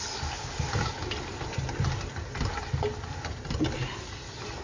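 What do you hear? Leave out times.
A spatula stirring a thick, wet tomato-and-onion masala in an aluminium pot, with irregular scrapes and soft knocks against the pan over a light sizzle.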